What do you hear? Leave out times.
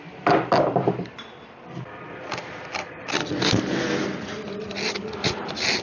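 Woodworking hand-tool sounds on wood.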